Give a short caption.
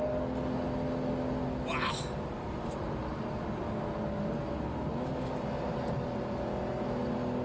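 Porsche 911 GT3's naturally aspirated flat-six engine heard from inside the cabin under hard acceleration, its note climbing in pitch.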